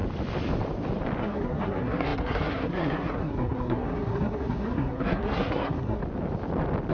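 Wind buffeting the microphone of a camera worn by a downhill skier, a loud, steady rush mixed with the skis sliding over packed snow. The rush swells briefly a few times.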